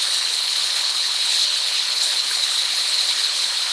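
Steady hiss of a microphone's noise floor, even and unchanging, with a brighter high band in it and no other clear sound.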